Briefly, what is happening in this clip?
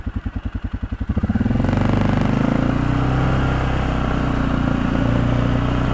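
Suzuki KingQuad 700 ATV's single-cylinder four-stroke engine running under throttle.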